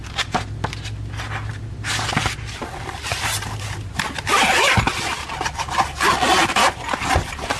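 A few light clicks and page rustles as a paperback manual is leafed through. About halfway in, the zipper of a soft-shell multimeter carrying case is pulled open around the case in a rasping run of several seconds, loudest near its start.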